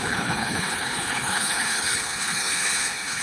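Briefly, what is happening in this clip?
Jetcentral 90N model jet turbine spooling up.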